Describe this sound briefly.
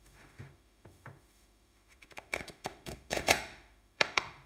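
A tarot card deck being handled and shuffled by hand.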